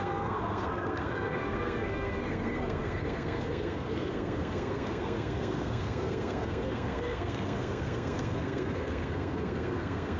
Pigeons and Adhan near Mosque
pigeons and Adhan in front of a Mosque in Istanbul
10 February 2010, 15:00